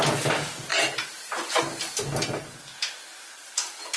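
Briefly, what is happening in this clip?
Bolts being fitted by hand through a snow thrower's front engine bracket into the new engine's mounting holes: a few separate light metal clicks and knocks.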